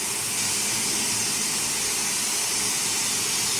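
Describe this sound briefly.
LMS Black Five 4-6-0 steam locomotive standing at a station platform, with steam hissing steadily from it and people talking nearby.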